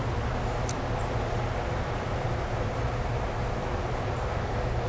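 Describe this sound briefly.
Steady rushing of flowing creek water.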